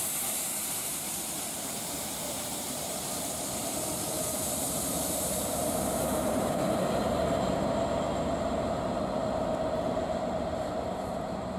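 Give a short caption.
Two GBRf Class 66 diesel-electric locomotives, with their EMD two-stroke V12 engines, pass hauling a rake of wagons that rumble over the rails.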